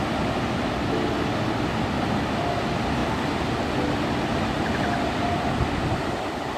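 Waterfall rushing steadily as it cascades down smooth rock slabs into a pool: a constant, full sound of falling water that stays even throughout.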